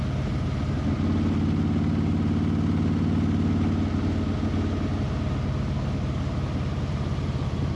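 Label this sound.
engine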